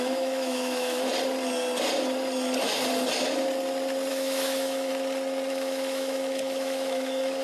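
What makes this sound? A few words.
ship crane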